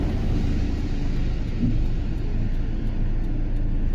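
Car engine idling, a steady low rumble heard from inside the car's cabin.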